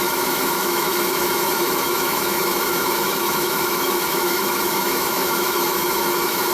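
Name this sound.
flow bench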